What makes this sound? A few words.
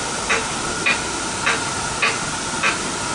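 clock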